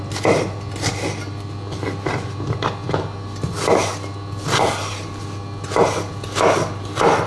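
Chef's knife chopping a shallot on a wooden cutting board: irregular knocks of the blade striking the board, roughly one a second, some in quick pairs.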